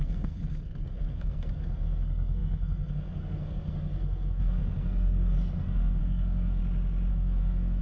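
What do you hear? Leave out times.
Small plane's piston engine heard inside the cabin, coming on suddenly and running steadily.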